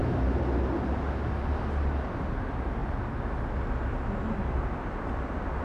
Brussels, Merode at night.
Bruxelles, Mérode la nuit.